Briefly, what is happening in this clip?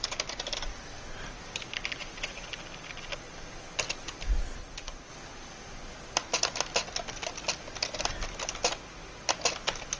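Typing on a computer keyboard in irregular bursts of keystrokes, as an instant-message reply is written.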